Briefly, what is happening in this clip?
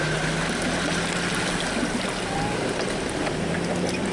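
Water rushing and swishing as a Land Rover Discovery 3 wades through a river. A faint, low engine note comes and goes under it.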